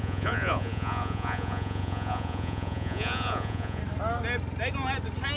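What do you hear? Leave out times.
Can-Am three-wheeled motorcycle idling steadily, with several people talking in the background.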